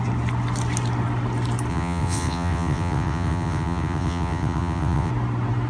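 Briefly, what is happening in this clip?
Steady low hum, with faint scattered clicks and small wet sounds from a knife cutting the membrane at a wolf toe's claw joint while skinning out the foot.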